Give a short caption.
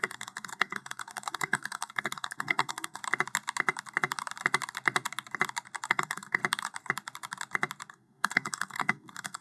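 Steady, fast typing on an Ikki Aurora 68 mechanical keyboard fitted with lubed JWICK Aloe tactile switches, an FR4 plate and KAT Alpha keycaps: a rapid run of key presses.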